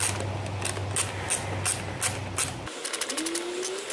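Ratcheting screwdriver clicking as a screw is backed out, about three clicks a second; from about three seconds in, a quicker run of fainter ratchet clicks.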